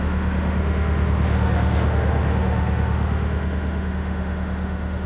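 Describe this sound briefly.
Kubota L5018 tractor's diesel engine idling steadily, with an even, fast pulsing beat.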